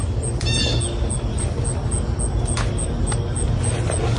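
An insect chirping steadily, high-pitched and evenly repeated about three to four times a second, over a low steady rumble, with a few faint clicks.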